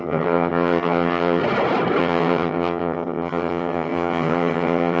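Steady engine noise mixed with wind on the microphone, with no single distinct event.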